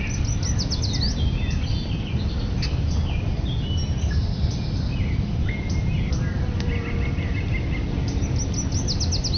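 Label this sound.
songbird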